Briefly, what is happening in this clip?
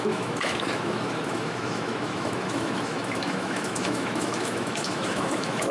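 Red drink pouring out of an upturned plastic bottle and splashing into a stainless-steel sink: a steady trickle with scattered glugs and splashes.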